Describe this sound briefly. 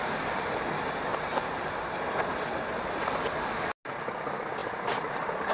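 Nilgiri Mountain Railway toy train heard from on board as it runs along the line.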